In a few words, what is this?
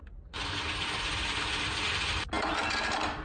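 coins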